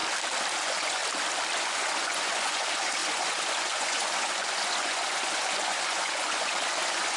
Salvinsac, La jonte
France, Lozere, River